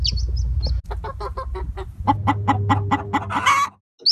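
Chickens: a baby chick peeping, then a fast run of clucks, about six a second, ending in a louder squawk just before the four-second mark. The chick peeps again near the end.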